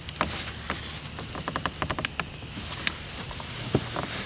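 Fishing reel being cranked in, giving faint light clicks and ticks, with a quick run of them about two seconds in.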